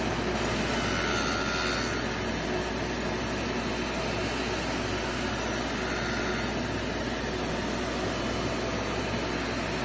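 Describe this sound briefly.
Copy lathe's spinning circular saw blade cutting into a laminated wooden propeller blank: a steady, even whirring machine noise.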